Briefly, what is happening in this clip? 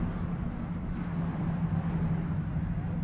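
Indistinct voices of people and children on a beach over a steady low mechanical hum, like a distant engine.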